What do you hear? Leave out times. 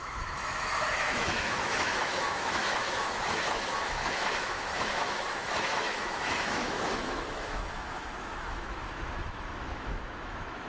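A train passing at close range.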